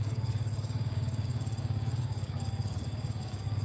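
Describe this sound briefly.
A steady low engine drone with a fast flutter, running without change in pitch.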